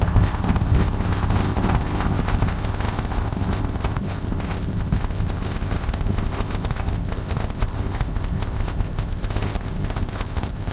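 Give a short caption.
Camper van driving over a rough, stony dirt track, heard from inside the cab: a steady rumble of engine and tyres with constant fine rattling and knocking as the body jolts over the rocks.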